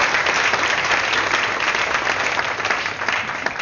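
Audience applauding: many hands clapping in a dense, steady patter that thins slightly near the end.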